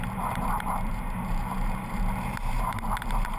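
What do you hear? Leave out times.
Polaris RZR 800 side-by-side's engine running under load on a downhill run, its pitch rising and falling as the throttle changes.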